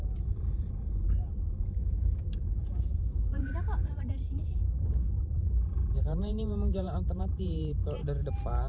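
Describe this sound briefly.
Steady low rumble of a car driving, heard from inside the cabin.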